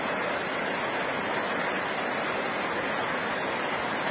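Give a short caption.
Flowing water, a steady even rush.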